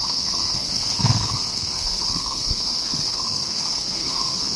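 Dense insect chorus in the surrounding forest: one loud, steady, high-pitched drone, with fainter chirps repeating lower down.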